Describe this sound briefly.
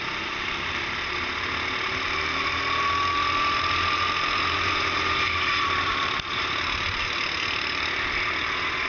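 Go-kart engine running hard in a race, heard from the driver's helmet.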